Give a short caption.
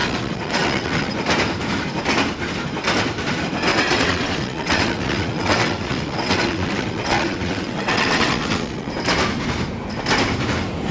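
Intermodal freight train rolling past, its double-stack well cars and trailer flatcars going by steadily with the wheels knocking over the rail joints in a fast, uneven stream of clicks over a constant rumble.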